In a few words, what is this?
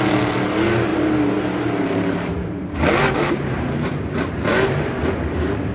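monster truck engine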